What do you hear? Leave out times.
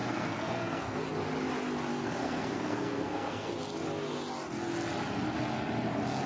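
A pack of eight-cylinder dirt-track stock cars racing, engines running hard and overlapping. Several times the engine note sweeps down as a car passes close by.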